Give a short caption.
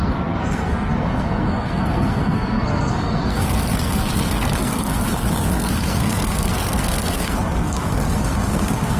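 Water from a garden hose spraying and splashing steadily onto freshly planted soil, watering in transplanted seedlings.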